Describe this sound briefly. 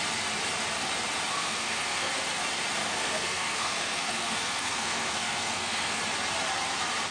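Standing steam locomotive hissing steadily, with steam escaping low beside its cylinders.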